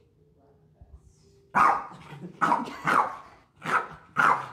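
Small dog barking: five sharp, loud barks in quick succession beginning a little under two seconds in, excited barks at a toy being waved over her.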